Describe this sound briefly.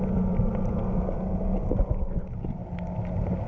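Muffled underwater sound picked up by an action camera in its waterproof housing: a steady low churning rumble of moving water with a constant low hum, and a few faint clicks scattered through it.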